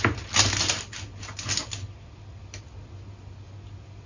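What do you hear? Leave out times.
Sharp kitchen knife cutting through a chilled slab of set chocolate over a peanut filling, the hard chocolate crackling under the blade. Faint uneven spells of crackling and scraping, with a few short pauses.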